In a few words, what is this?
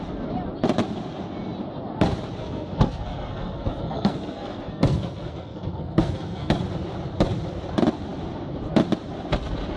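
fireworks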